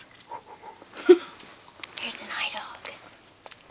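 Hushed whispering voices in short breathy phrases, with a couple of sharp clicks near the end.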